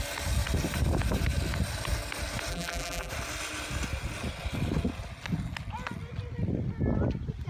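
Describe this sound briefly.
Electric scooter ridden along an asphalt street.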